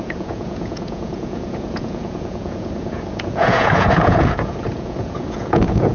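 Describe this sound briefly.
Small boat engine running steadily with a low hum. A few brief, loud noisy bursts stand out.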